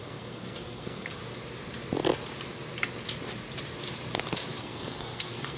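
Classroom room tone: a steady low hum with scattered small clicks and paper rustles as students write. A slightly louder knock comes about two seconds in.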